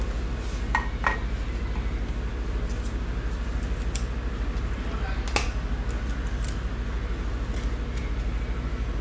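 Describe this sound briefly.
Light clicks and taps of plastic card holders and trading cards handled on a table.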